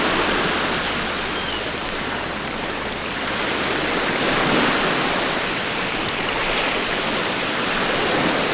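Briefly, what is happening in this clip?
Sea waves breaking and washing up on a sandy shore.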